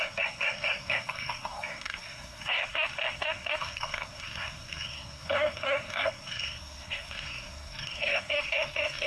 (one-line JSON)
{"title": "青蛙ㄚ婆ㄟ家民宿, Puli Township, Nantou County - A variety of chirping frogs", "date": "2016-05-17 21:44:00", "description": "Ecological pool, A variety of chirping frogs\nZoom H2n MS+XY", "latitude": "23.94", "longitude": "120.94", "altitude": "463", "timezone": "Asia/Taipei"}